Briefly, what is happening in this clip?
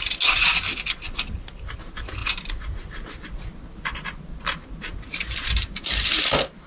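Hand construction work on wooden framing: timber boards knocking and thunking as they are handled.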